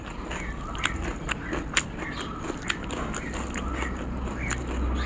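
Fingers squishing and mixing water-soaked rice with dal on a steel plate, with many short wet clicks and smacks, along with close-up chewing and lip sounds, over a low steady hum.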